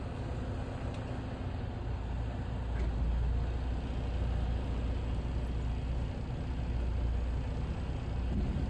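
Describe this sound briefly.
Semi truck's diesel engine idling steadily.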